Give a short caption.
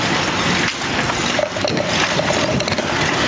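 Wind rushing over the microphone of a camera carried on a moving bicycle, a steady loud buffeting noise.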